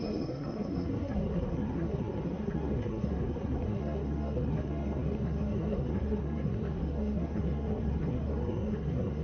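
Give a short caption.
Cab noise of a Scania OmniLink city bus at low speed and waiting at a light.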